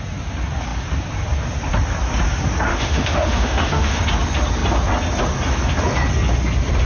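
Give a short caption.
LMS Royal Scot class three-cylinder 4-6-0 steam locomotive working a train.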